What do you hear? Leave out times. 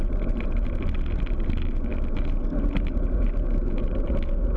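Wind rumbling heavily over a camera microphone on a bicycle descending at speed, mixed with tyre noise on the road.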